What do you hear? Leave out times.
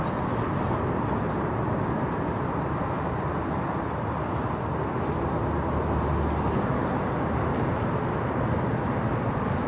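Road traffic.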